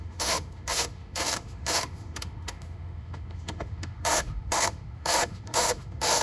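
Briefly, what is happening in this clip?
Small Phillips screwdriver turning in the mass airflow sensor's retaining screw.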